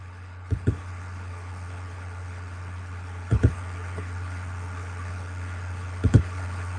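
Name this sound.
computer click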